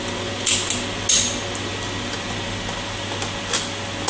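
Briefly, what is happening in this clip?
Plastic bottom cover panel of a Dell Inspiron 5520 laptop being pressed back into place by hand: irregular clicks and snaps as the panel's clips seat, with a few louder snaps spread through.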